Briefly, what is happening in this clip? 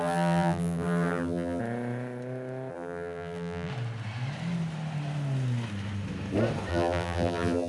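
Rally car engines at full throttle on a gravel stage, several cars in turn. The pitch climbs and drops sharply at each gear change.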